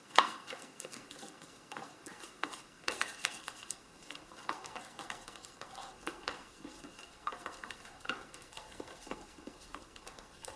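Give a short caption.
Small stainless steel wire whisk stirring thick homemade chalk paint (paint, water and plaster of Paris) in a plastic tub: a continuous run of light scraping and ticking as the wires rub and knock against the container.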